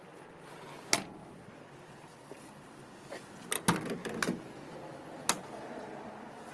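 Sharp knock about a second in, then a cluster of clicks and clunks as the Toyota HiAce's front cab door handle is pulled, the latch releases and the door swings open, with one more sharp click a second later.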